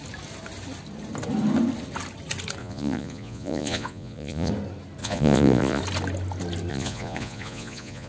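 Water sloshing and dripping in a basin as hands rub and rinse skinned frogs, in irregular splashes and drips, louder about halfway through.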